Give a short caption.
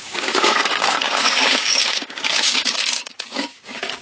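Loose sandy soil being dumped and scraped during digging.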